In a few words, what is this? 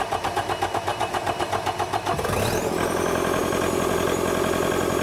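diesel engine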